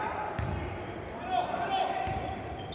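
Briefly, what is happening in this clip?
Basketball game in a gymnasium.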